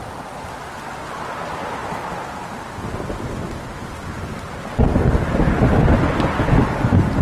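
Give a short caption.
Rain on a bus window, heard from inside as a steady hiss.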